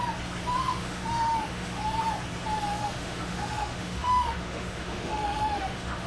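A dog whining in a string of short, rising-and-falling cries, about one every two-thirds of a second, over a low steady hum.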